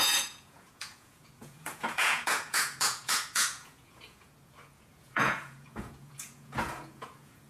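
A fork clatters against a dinner plate, then hands clap about six times in quick succession. Two more single knocks follow later.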